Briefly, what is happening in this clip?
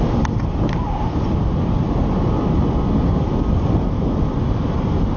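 Motorcycle engine running steadily under load on an uphill ride, heard through the steady rush of wind on the camera's microphone.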